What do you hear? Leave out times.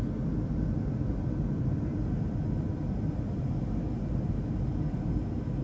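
Steady cabin noise of a Boeing 737 climbing after takeoff: a low, even roar of jet engines and airflow heard through the cabin, with a few faint steady tones above it.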